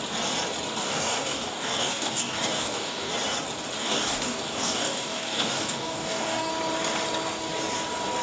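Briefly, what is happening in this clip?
Automatic horizontal flow-wrapping machine running: steady mechanical clatter and whir from its infeed conveyor and sealing mechanism, with scattered clicks.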